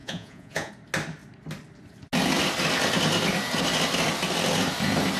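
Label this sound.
hand mixer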